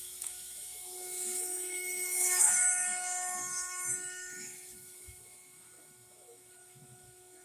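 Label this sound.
CNC spindle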